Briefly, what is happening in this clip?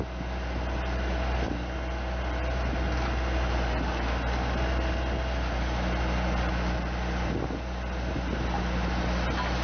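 Bobcat S185 skid steer loader's diesel engine running steadily under load, powering a 911 backhoe attachment as it digs.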